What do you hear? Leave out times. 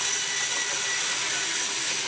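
Sawmill band saw running and cutting lengthwise through a large log as it is pushed along the table by hand.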